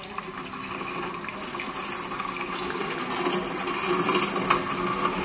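Tap water running steadily into a sink, heard through laptop speakers.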